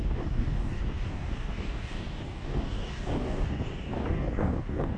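Road traffic passing below, with wind buffeting the microphone in an uneven low rumble.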